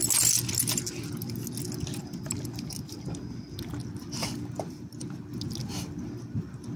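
Small dog chewing and licking a piece of chicken nugget from fingers, with faint wet clicks. A brief loud rustle comes about half a second in.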